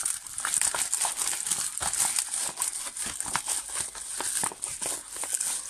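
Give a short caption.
Clear plastic packaging crinkling and rustling as a rolled diamond-painting canvas is handled and unwrapped: a dense, irregular run of crackles.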